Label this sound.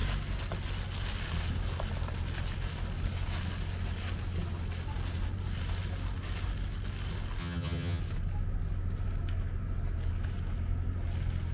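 plastic bag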